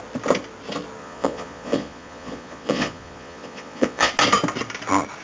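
Metal clicks and clinks of a homemade long T-wrench and 10 mm socket being worked counterclockwise on the bolt inside a Brastemp top-loader's agitator spin tube, loosening it. The knocks come at uneven intervals, with a quicker, louder run of clinks about four seconds in.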